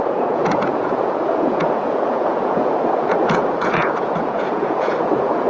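Shallow rocky stream running over stones, a steady rush and gurgle of water close by, with a few light knocks, the clearest about three and a half seconds in.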